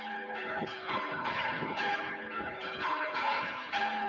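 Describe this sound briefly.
A ring of six church bells, tenor about 8¾ cwt in G, being change-rung full circle. The bells strike one after another in a steady, unbroken stream of changes.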